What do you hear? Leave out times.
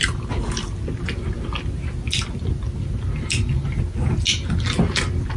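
A person chewing and biting into a snack held in the hand, quiet and close to the microphone, with scattered small crackles at irregular intervals.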